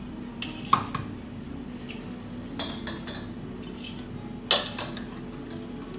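Kitchen clatter: light clinks and taps as soft-boiled hot-spring eggs are cracked open over small bowls and steel tongs work noodles in a steel pan. The sharpest clink comes about four and a half seconds in, with another just after one second, over a steady low hum.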